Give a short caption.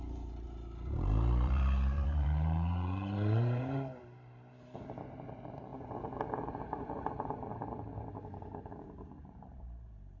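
2020 Honda Accord's turbocharged four-cylinder through a Borla S-Type exhaust, accelerating hard away with the exhaust note climbing in pitch.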